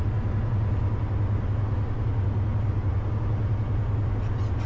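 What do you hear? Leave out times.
Semi-truck engine and road noise droning steadily inside the cab while driving, with a deep low hum.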